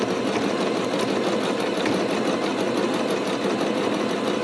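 Janome Skyline 6 sewing machine running steadily, stitching with the darning foot and the feed dogs lowered while the fabric is moved back and forth by hand to darn.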